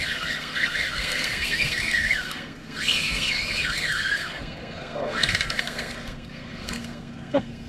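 Baitcasting fishing reel whining under a hooked fish, a warbling high-pitched whine that wobbles several times a second. It breaks off briefly about two and a half seconds in and returns for about another second and a half, then fades to scattered small sounds, with a click near the end.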